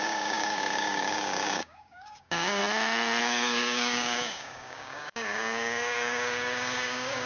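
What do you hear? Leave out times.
Small two-stroke nitro glow engine of an RC buggy running and revving, its high, buzzy pitch climbing and falling in repeated runs with a few short breaks.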